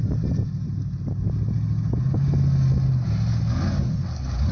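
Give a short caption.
Off-road buggy's engine revving hard as it is driven over a dirt track, its pitch rising and falling over and over with throttle changes.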